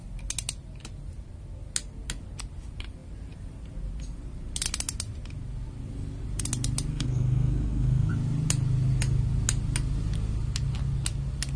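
Ratchet of a Nakahara torque wrench clicking in short rapid runs and then single ticks as the bolts of the rear crankshaft seal housing are tightened. A low steady hum joins about halfway through.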